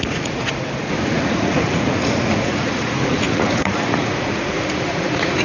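Handling noise from a headset microphone being taken off and set down on a table: scattered clicks and rustles, with a sharper click at the start and another about three and a half seconds in. Under it runs a steady background hum.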